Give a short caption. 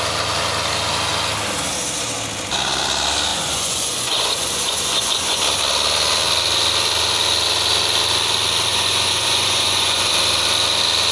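Belarus 510 tractor's four-cylinder diesel engine running steadily while hauling a heavily loaded sugarcane trolley through soft ground, with a high hiss over it for much of the time.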